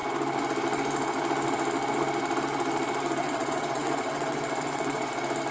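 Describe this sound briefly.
Cine film projector running: a steady mechanical whirr and chatter from the film transport that goes on unchanged.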